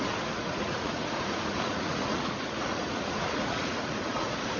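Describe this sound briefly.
Steady, even noise of paper cup forming machines and their cup conveying equipment running.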